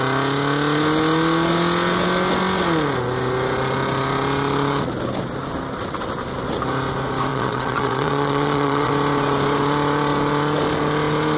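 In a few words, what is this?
car engine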